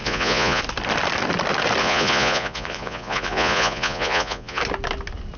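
Snow crunching and crumbling close by as it is handled and trampled, an irregular crackly crunching that is loudest in the first half.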